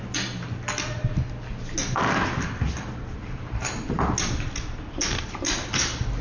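Poker chips clicking as they are handled and stacked by the players: a scattered run of sharp clicks, with a longer clattering burst about two seconds in, over a steady low hum.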